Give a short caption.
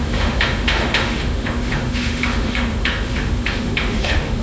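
Bucket-chain excavator at work.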